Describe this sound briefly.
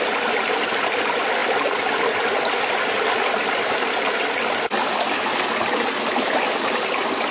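Stream water running steadily, its level shifting at several cuts.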